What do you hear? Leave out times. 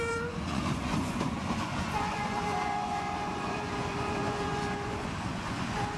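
ZCU-30 diesel-electric locomotive and its passenger coaches passing at speed, with a steady rumble and rushing wheel noise.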